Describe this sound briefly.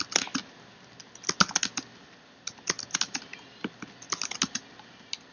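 Computer keyboard typing: quiet keystrokes in short, irregular bursts with brief pauses between them.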